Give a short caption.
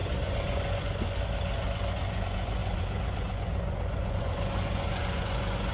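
John Deere compact tractor's engine running steadily close by.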